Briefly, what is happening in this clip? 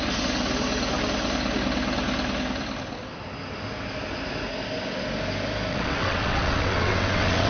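Isuzu Erga city bus's diesel engine idling, heard from inside the bus.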